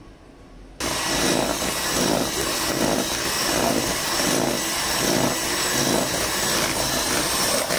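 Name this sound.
hand mixer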